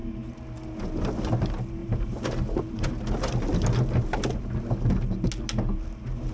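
Timber truck's diesel engine running steadily, with many irregular sharp knocks and clatters over it.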